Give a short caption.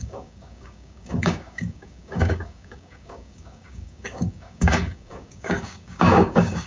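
Small, irregular metallic clicks and taps of a fine steel tool working at the hinge knuckles of a pocket-watch case.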